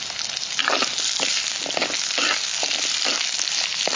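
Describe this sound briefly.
Shallots, garlic, curry leaves and pandan leaves sizzling in hot coconut oil in a pot.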